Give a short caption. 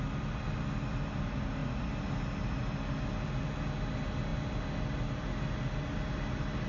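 Hughes 500D helicopter in cruise flight, heard from inside the cabin: a loud, steady drone of the rotors and its Allison 250 turboshaft engine, with thin steady high-pitched tones over the low rumble.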